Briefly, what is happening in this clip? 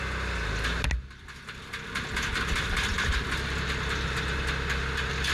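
Crawler bulldozer's diesel engine running steadily, heard from inside the cab, with frequent cracks and clanks throughout.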